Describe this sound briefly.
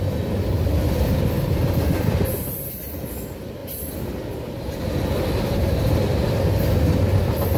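Freight train of tank cars rolling past at close range.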